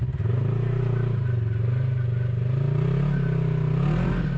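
Polaris RZR side-by-side's engine revving under load as it climbs a rocky ledge, its pitch rising and falling several times.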